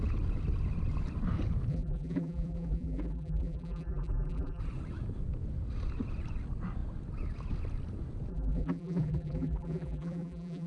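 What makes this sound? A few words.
fishing reel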